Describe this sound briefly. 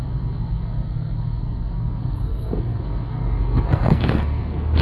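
Street traffic.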